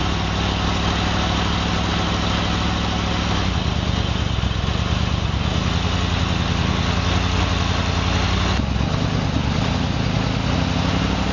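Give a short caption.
1975 Ford F-100's V8 engine running steadily at low revs.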